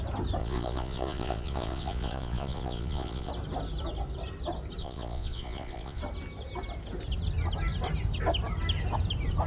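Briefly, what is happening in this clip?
A brood of small chicks peeping constantly in quick, high chirps, with a hen clucking among them, over a steady low rumble.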